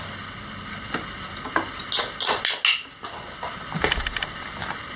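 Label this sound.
treat dispenser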